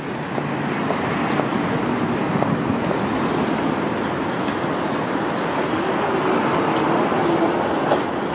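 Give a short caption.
City street ambience.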